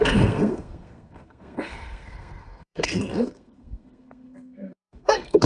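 People sneezing, several loud sneezes in quick succession: one at the start, one about two and a half seconds in, and a close pair near the end.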